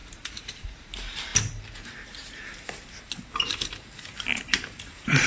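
Hands handling a motorcycle's carburetor and its rubber intake boot and hose clamp: scattered small clicks and soft knocks, a sharper click about a second in and a louder brief rustle near the end.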